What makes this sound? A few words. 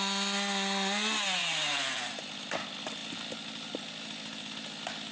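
chainsaw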